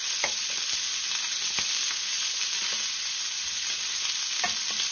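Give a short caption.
Chicken drumsticks sizzling on a ridged cast-iron grill pan, freshly brushed with oil: a steady hiss with scattered small pops and crackles.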